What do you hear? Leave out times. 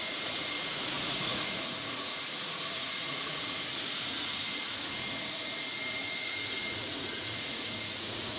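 Linax K-30ENV concrete floor grinder running steadily, its grinding head abrading the concrete, together with the rush of its dust collector drawing through the hose. A constant, even noise with a thin steady high whine over a low hum.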